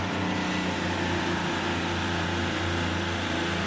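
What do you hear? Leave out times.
The 34 Luhrs boat's single inboard diesel engine running steadily, heard close up through an open engine hatch, with a deep, slightly pulsing low note.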